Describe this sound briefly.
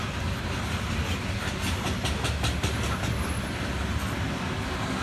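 Coal train's hopper cars rolling past on the rails: a loud, steady rumble with the wheels clacking over rail joints.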